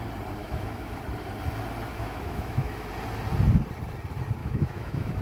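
Police EC135 helicopter hovering low overhead: a steady drone of turbine and rotor. Low thumps of wind buffeting the microphone, strongest a little before four seconds in.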